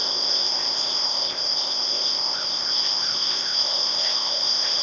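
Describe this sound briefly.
Insect chorus of crickets or katydids in woodland.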